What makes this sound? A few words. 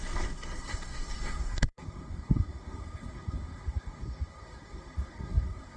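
golf club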